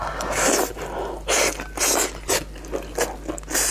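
A person biting and chewing braised pork knuckle close to the microphone, in a run of short bursts about every half second.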